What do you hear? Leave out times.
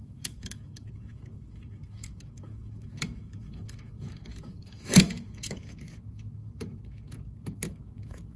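Scattered small clicks and taps of a tester screwdriver and ferruled wires being worked into the plastic screw terminals of a Siemens RDF340 thermostat, over a faint steady low hum.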